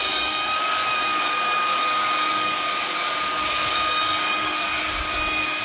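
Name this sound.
chainsaw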